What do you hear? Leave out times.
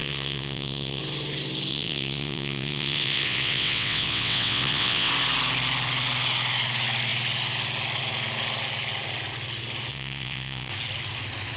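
Piston aircraft engine running steadily at close range.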